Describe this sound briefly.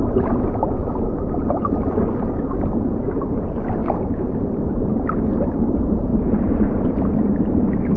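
Underwater ambience: a steady, muffled low rumble with scattered faint ticks.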